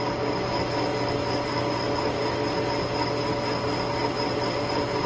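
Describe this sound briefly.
Metal lathe running a boring cut inside a shaft coupler, the boring bar taking metal out of the bore: a steady machine whine of several constant tones over an even hiss, unchanging throughout.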